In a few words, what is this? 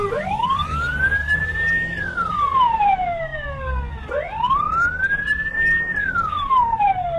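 siren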